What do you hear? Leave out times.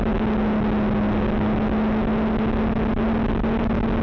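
A vehicle's engine running under way.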